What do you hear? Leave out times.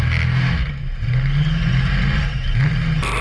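Formula Offroad buggy engine heard from onboard, revving hard with its pitch swinging up and down as the throttle is worked.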